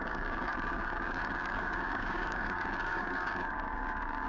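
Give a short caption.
A Jawa Pionýr moped's 50 cc two-stroke single-cylinder engine running steadily at riding speed, heard close up from the moped the camera is mounted on, with other mopeds in the convoy around it.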